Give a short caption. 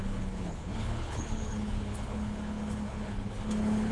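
Race car engine running hard, its pitch climbing under acceleration and dropping off again and again.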